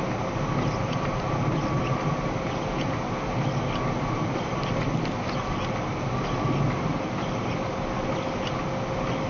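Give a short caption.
Steady engine and road noise inside a box truck's cab at highway speed, with a faint steady hum.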